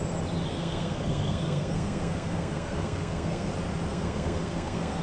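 A hotel ventilation system runs with a steady low hum and hiss. A bird gives a faint high call about half a second in.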